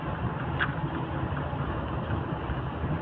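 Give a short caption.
Steady engine and road noise of a vehicle driving along a road.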